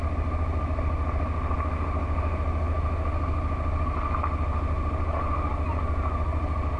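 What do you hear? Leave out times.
Honda NC750X motorcycle's parallel-twin engine running steadily while riding at low speed.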